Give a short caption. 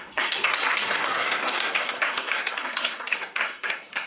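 Audience applauding.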